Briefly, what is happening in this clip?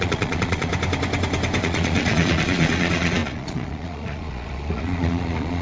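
Excavator-mounted hydraulic rock breaker hammering rock in rapid, evenly spaced blows.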